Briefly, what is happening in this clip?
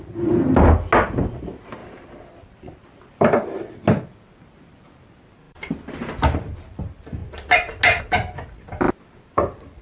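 Wooden mallet knocking on a birch-plywood quick-release vise, with wooden clunks and clicks as the vise jaw and its wooden handle are worked. The knocks come in irregular groups.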